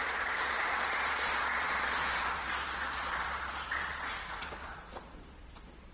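Audience applause that dies away over about five seconds, ending in a few scattered claps.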